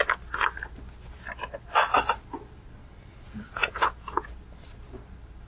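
Pages of a thin, glossy magazine-style paperback being turned and handled: three short bursts of crinkly paper rustling, about two seconds apart.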